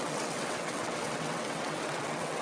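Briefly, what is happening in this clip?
Rain falling steadily in a thunderstorm.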